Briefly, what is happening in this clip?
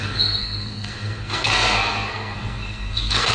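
A squash rally.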